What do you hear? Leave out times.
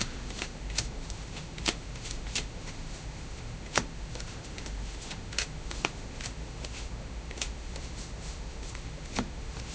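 A hand-held stack of 2019 Bowman baseball trading cards being flipped through one card at a time, the card stock giving irregular light clicks and flicks. A low steady hum runs underneath.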